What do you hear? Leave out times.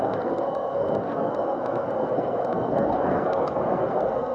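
Razor MX500 electric mini dirt bike riding steadily over paving tiles: a steady rushing noise of tyres and wind with a thin, high, even motor whine.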